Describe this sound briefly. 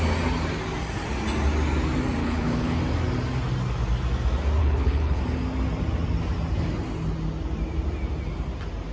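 Steady low hum of an engine running, with uneven low rumble swelling and fading several times.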